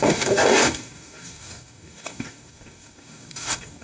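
Hands handling an aluminium amplifier chassis: a short scraping and rubbing in the first second, then a few faint small clicks.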